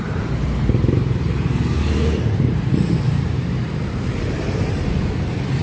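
Street traffic: motorcycle and motorcycle-sidecar tricycle engines running with passing cars, a steady low engine rumble that grows louder about a second in.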